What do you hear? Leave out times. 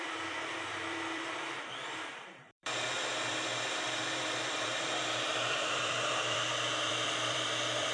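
Electric stand mixer running steadily, its beaters whirring through cake batter in the bowl.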